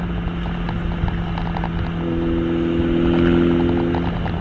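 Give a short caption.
Exhaust of a 2015 MINI Cooper Hardtop with a John Cooper Works exhaust, heard right at the twin tailpipes while driving: a steady engine drone whose tones fade out and come back several times, over road and wind noise.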